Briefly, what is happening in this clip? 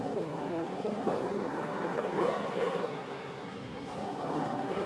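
Small waves breaking and washing up a sandy beach.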